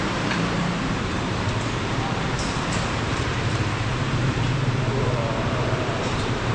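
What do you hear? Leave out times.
Busy train station concourse ambience: a steady low hum and rumble of noise with faint background voices.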